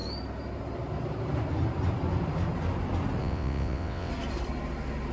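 Portable bandsaw sawmill running with a steady low hum while its head is hand-cranked to the cutting height, a rougher rumble from about one to three and a half seconds in, with a few faint squeaks.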